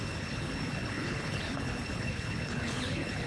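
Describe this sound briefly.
Outdoor ambience: a steady low rumble and a steady high whine.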